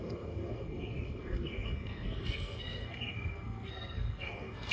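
Forest ambience: several short, high chirps from birds or insects over a steady low rumble, with one sharp click near the end.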